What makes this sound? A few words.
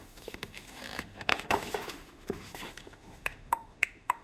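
tongue clicks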